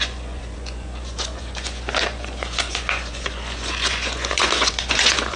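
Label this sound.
paper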